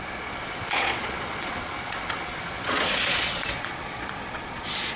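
A cat batting at a computer DVD drive: a sharp knock about a second in, a longer scraping rush about three seconds in and a softer one near the end, with light clicks between, over a steady hiss.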